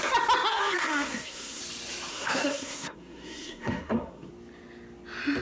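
A man laughing hard and loudly over water running from a faucet; the running water cuts off suddenly about two and a half seconds in, followed by a couple of short knocks.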